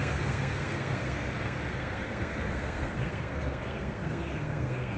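A vehicle engine hums low and steady, with a broader rush of vehicle noise fading away over the first couple of seconds. Small birds chirp from a little past halfway.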